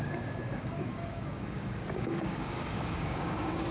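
Steady low rumble of road traffic, with a single sharp knock a little past halfway.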